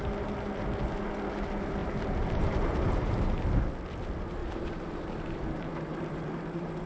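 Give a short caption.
Lyric Graffiti e-bike riding on wet pavement: wind on the microphone and tyre noise, with the electric motor's whine rising and falling in pitch as the speed changes.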